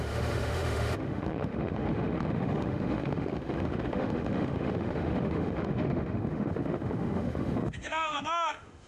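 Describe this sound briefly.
Heavy weapons fire.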